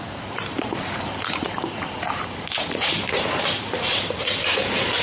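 Greyhound crunching a treat while moving about on a wooden floor. Irregular sharp crunches and clicks start about half a second in, grow busier and louder toward the end, then stop.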